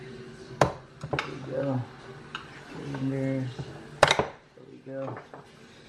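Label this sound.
plastic clip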